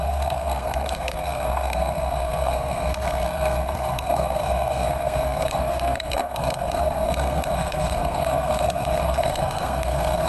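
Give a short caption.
Bicycle rolling along a grassy dirt trail: a steady rumble of tyres and wind noise, with frequent small clicks and rattles.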